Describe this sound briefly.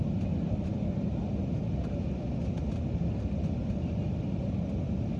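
Steady cabin noise of an Airbus A320-family jet airliner climbing through cloud: a constant low rumble of engines and rushing air that holds one level throughout.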